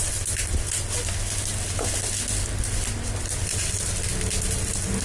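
Bubble-wrap packaging crinkling and crackling as hands handle it and work it loose around a box, with irregular small clicks.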